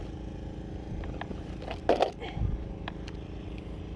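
A motor's steady drone runs throughout, with clicks and rustling as a fishing rod and spinning reel are pulled out of a canvas backpack and handled. A short, louder noise comes about two seconds in.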